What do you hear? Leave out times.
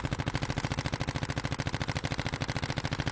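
Planet Eclipse Ego 08 paintball marker firing in long, very fast strings of shots.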